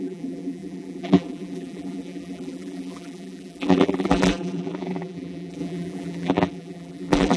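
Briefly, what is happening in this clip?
Fireworks display.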